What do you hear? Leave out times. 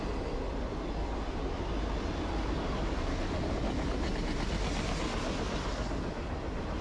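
Empty autorack freight cars rolling past at close range: loud, steady noise of steel wheels running on the rails.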